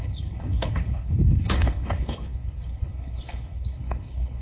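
Railway passenger coach rolling slowly past, its wheels giving irregular knocks and clicks over the rail joints and the crossing, over a low rumble.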